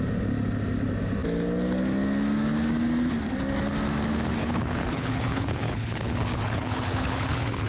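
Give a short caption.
2010 Yamaha R1's crossplane inline-four engine at full throttle on track, heard from onboard.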